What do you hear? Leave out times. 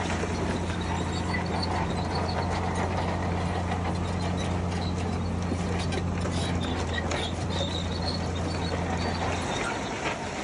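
Heavy diesel earthmoving machinery at work: rough engine noise with metallic rattles.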